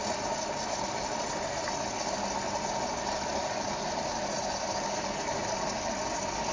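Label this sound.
washing machine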